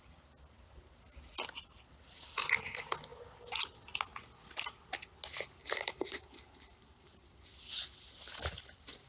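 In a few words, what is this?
bait container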